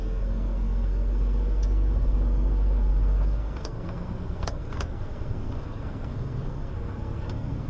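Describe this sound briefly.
SOR CN10.5 intercity bus driving, its diesel engine running with a deep drone.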